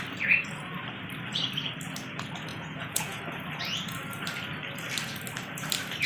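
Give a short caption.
Rainwater runoff gurgling over a rock into a shallow pool, with a steady trickle and many small drips and plinks, a few of them louder.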